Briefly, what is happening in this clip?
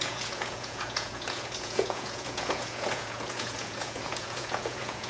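Four-week-old Greater Swiss Mountain Dog puppies lapping and smacking at wet mush: a dense, irregular run of small wet clicks and smacks.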